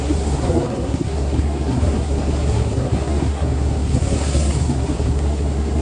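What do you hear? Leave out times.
A ferry's engines running with a steady low hum under the rush of water and wind on the open deck.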